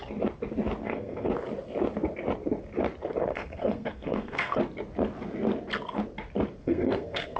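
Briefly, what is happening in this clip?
Close-miked chewing and crunching of raw and roasted vegetables.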